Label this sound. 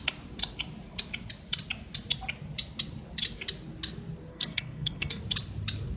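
songbird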